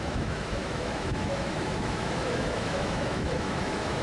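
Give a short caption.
Long Island Rail Road electric multiple-unit train running past close by: a steady rumble of wheels on rail.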